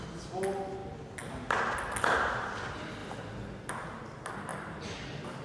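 Table tennis ball clicking sharply a few times, about half a second apart, in the second half, as it is bounced before a serve. A short voice is heard about half a second in, and a louder burst of noise comes about one and a half seconds in.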